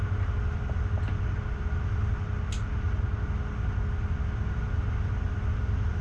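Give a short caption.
Tugboat's diesel engines running steadily under way: a loud, even, deep rumble with a constant hum riding on top.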